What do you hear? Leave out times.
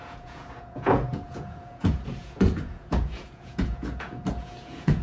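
Footsteps climbing stairs.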